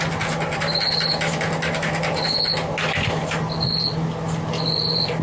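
A cricket chirping: short, even, high-pitched chirps, about one every second and a quarter, faint over a low steady hum, with a few faint clicks near the middle.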